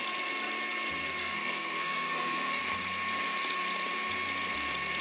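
Electric hand mixer running steadily, its twin beaters whipping instant coffee, sugar and hot water in a ceramic bowl: an even motor whine.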